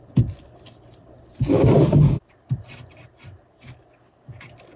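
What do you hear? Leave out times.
Laminated particleboard furniture panels being handled on a floor during flat-pack assembly: scattered knocks, clacks and scrapes of board on board.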